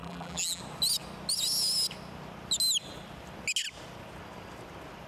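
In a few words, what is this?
monkey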